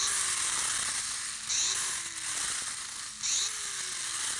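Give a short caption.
Coin-battle toy car's pull-cord gear mechanism ratcheting and whirring in a series of surges.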